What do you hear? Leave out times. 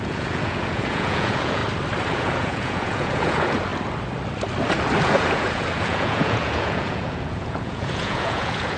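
Small sea waves breaking and washing up onto a sandy beach.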